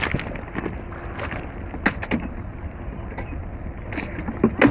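Scattered sharp knocks and clicks over a faint low rumble, as a small boat is moved through floating water hyacinth. The loudest knocks come as a pair near the end.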